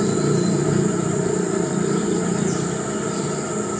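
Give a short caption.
Insects droning steadily at a high pitch in the forest canopy, over a low steady background hiss.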